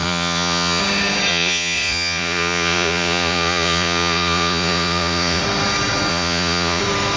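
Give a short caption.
CNC router spindle cutting a relief carving into a wooden door panel, a steady whine over the noise of the bit chewing through wood.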